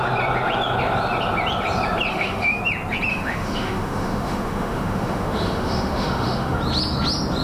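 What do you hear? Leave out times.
Wild birds chirping.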